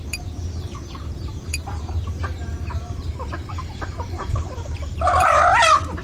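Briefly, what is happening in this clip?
Bantam rooster crowing.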